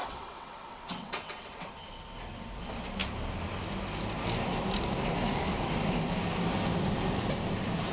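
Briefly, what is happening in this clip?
Tosaden streetcar with nose-suspended traction motors pulling away, heard from the driver's cab.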